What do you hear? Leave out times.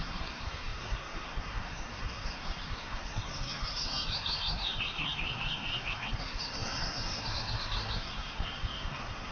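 Willow warbler singing.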